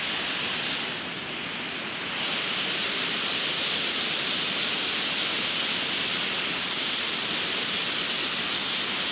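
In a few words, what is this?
stream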